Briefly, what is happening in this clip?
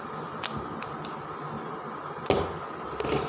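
Plastic 3x3 Rubik's cube being turned by hand: scattered clicks of the layers snapping round.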